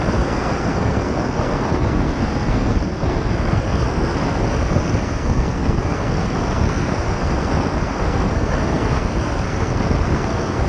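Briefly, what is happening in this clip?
Steady rush of wind buffeting the microphone of a camera riding on a Porsche Cayman S at highway speed, around 65 mph, mixed with tyre and road noise. No distinct engine note stands out.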